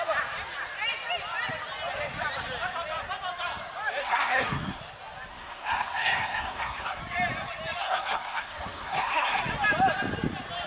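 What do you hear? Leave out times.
Several people talking and calling out at once near the microphone, overlapping voices of onlookers at a football match.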